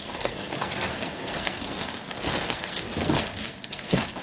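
Clear cellophane wrapping crinkling and rustling continuously as a cellophane-wrapped hamper is lifted out of a cardboard box.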